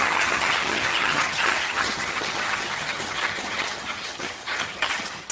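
Seated audience applauding, a steady patter of many hands that fades and thins into scattered claps near the end.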